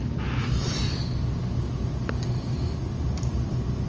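Steady low room rumble, with a faint click about two seconds in and another near the end.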